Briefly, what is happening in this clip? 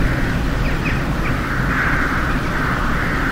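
Crows cawing.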